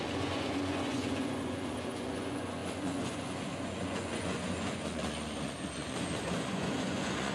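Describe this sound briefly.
Norfolk Southern double-stack intermodal freight train passing close.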